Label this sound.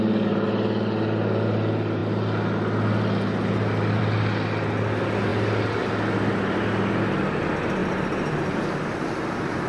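ferry engine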